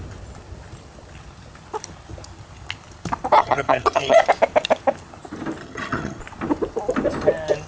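A mixed flock of chickens, hens and roosters, clucking. The loudest part is a longer call with a wavering pitch about three and a half seconds in, followed by a run of short clucks.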